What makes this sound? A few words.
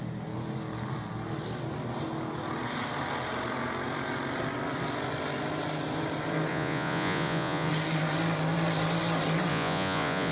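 powerboat engine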